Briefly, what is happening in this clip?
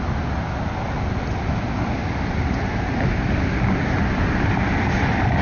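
Road traffic on the street beside the bridge.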